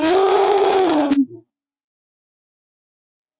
Sound effects > Other
The old screech that made in early 2023 or 2024.